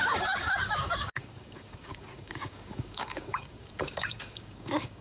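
A dog lapping and splashing at water in a bowl, in irregular small slurps and splashes. It is preceded by a loud, rough noise that cuts off suddenly about a second in.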